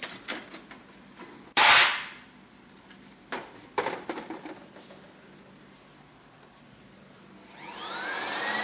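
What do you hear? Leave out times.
A few knocks and clicks of handling.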